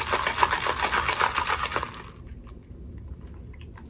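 Ice rattling in a plastic cold cup as the drink is swirled to mix it, a rapid clatter that stops about two seconds in.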